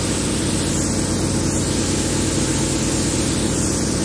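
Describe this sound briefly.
Spray gun hissing steadily as a chrome-effect nickel-chrome coating is sprayed onto a steel part, over the steady hum of a motor.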